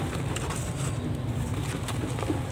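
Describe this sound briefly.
A dry sand-and-cement chunk crumbling in the hands.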